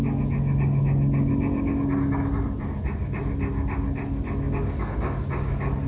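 Kangal–Malakli mix dog panting rapidly, about five breaths a second, over a steady low hum.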